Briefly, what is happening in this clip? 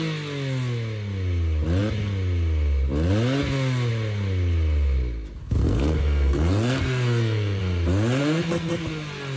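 Citroen C1 engine being free-revved at a standstill, heard at the exhaust: repeated blips of the throttle, each a quick rise in pitch and a slower fall back to idle.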